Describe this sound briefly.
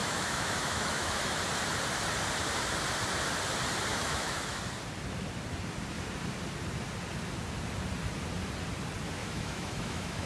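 Flash-flood water pouring down sandstone cliffs as waterfalls, a steady loud rush.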